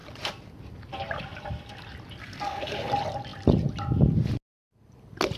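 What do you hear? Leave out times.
Fresh herbs being washed by hand in a large aluminium basin: water trickling and splashing against the metal, with leaves and stems rustling and clicking.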